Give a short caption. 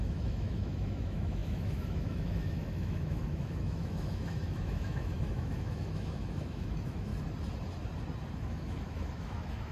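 Freight train of tank cars rolling past at close range.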